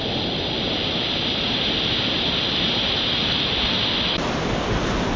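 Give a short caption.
Rushing whitewater of a river rapid heard close up from a kayak, with wind noise on the microphone.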